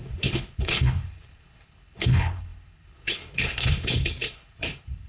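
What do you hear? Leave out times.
Birman kitten playing roughly against a door frame on a wooden floor.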